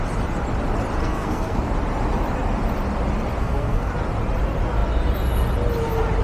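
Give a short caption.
Busy city street traffic noise: a steady wash of vehicles, with a faint held tone or two late on.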